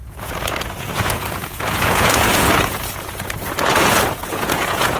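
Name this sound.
tarp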